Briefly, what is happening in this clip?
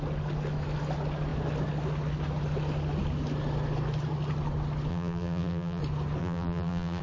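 Steady low hum from a small boat's motor, over water lapping and wind noise.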